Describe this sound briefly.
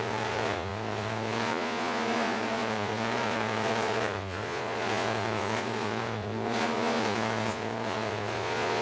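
Twin-shaft shredder tearing up a scrapped car body: a steady drive drone whose pitch wavers and dips now and then as it loads, over continuous crunching and tearing of sheet metal.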